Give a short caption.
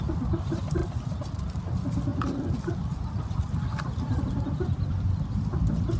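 Chickens.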